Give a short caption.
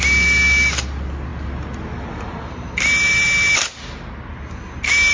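Cordless impact tool running bolts on an engine's cylinder head.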